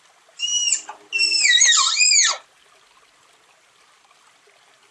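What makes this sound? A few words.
tapir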